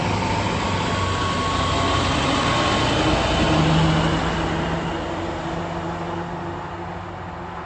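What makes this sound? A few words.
fire truck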